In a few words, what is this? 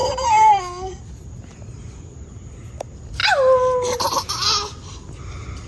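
baby laughter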